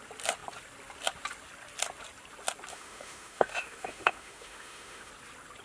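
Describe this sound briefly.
Cleaver chopping a stack of green leaves on a round wooden chopping block.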